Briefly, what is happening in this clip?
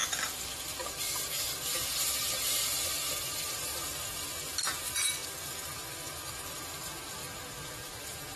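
Onions, chillies and freshly added chopped tomato frying in oil in a pot, sizzling faintly while a wooden spatula stirs them.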